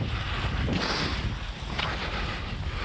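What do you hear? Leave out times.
Wind buffeting the microphone over the steady hiss of cross-country skis gliding on snow.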